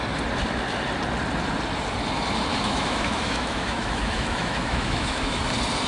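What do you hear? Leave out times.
Breezy wind rushing steadily through palm fronds and trees, with a low rumble of wind on the microphone.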